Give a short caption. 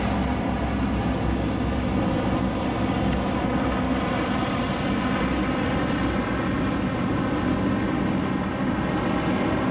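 Lockheed C-130H Hercules's four Allison T56 turboprop engines running steadily, with the propellers turning: an even drone with a thin high whine above it.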